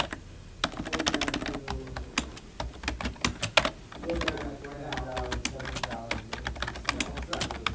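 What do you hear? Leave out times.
Continuous fast typing on a full-size computer keyboard: a dense run of key clicks with brief pauses between bursts. Talking can be heard in the background.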